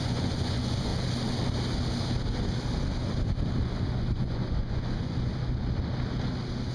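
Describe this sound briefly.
Honda 130 hp four-stroke outboard motor running at a steady cruising speed with the boat under way. Wind buffets the microphone, and water rushes past the hull.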